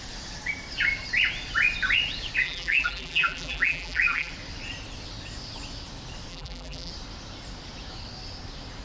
Maweni Farm, Soni, nr Lushoto, Tanzania - inhabited landscape 1